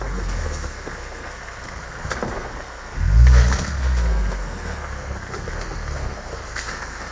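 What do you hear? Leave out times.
Suzuki SUV engine revving up and down as it drives through a shallow rocky stream.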